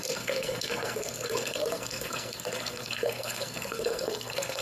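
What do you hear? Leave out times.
A thin stream of water falling from a pipe spout into a fish pond, splashing and bubbling steadily, like a running tap.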